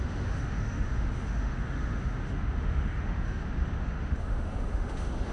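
Steady road traffic noise, with a deep uneven rumble underneath.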